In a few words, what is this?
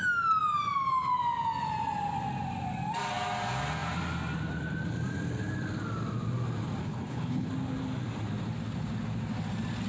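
siren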